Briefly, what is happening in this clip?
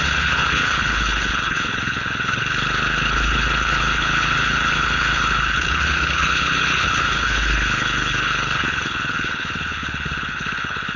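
Predator 212 single-cylinder OHV engine running at idle.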